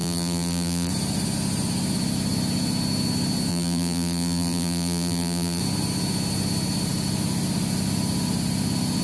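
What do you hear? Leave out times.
Proline front-loading washing machine spinning.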